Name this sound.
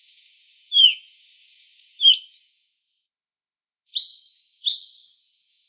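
chaffinch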